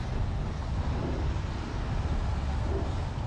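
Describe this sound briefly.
Road traffic passing, with low wind rumble on the microphone.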